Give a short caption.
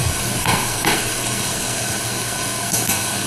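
Sparse clicks of a computer mouse and keyboard over a faint steady room hum: two quick pairs of clicks.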